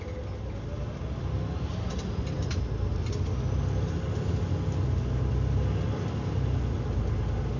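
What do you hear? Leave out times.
Motor vehicle traffic.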